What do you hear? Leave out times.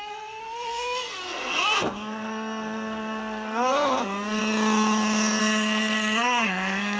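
Traxxas Slayer Pro 4x4's nitro engine whining as it revs up and down several times while the truck is driven.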